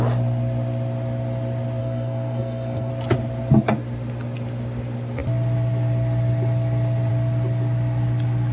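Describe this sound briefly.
Hot air rework station's blower running with a steady hum as its nozzle blows onto a laptop logic board to reflow solder.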